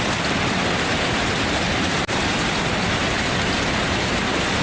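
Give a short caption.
Steady rain falling, an even hiss that holds without letup.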